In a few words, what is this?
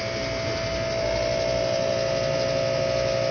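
aquarium pump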